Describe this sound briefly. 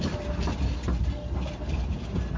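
Class 399 Citylink tram-train passing close by: a steady low rumble with a run of irregular sharp clacks from its wheels on the rails.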